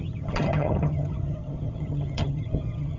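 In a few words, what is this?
frunk lid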